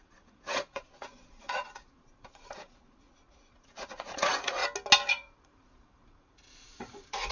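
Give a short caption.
Workbench handling of an Apple Disk II floppy drive being taken apart: scattered clicks, knocks and small metallic clinks of the drive case, screws and tools.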